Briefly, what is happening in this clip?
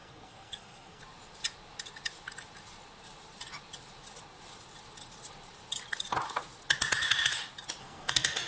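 Die-cast metal toy truck parts clinking and knocking as they are handled and tapped with a small hammer.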